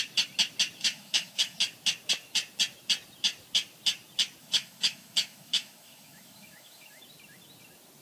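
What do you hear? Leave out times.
A large marsh rail of the King–Clapper Rail group calling.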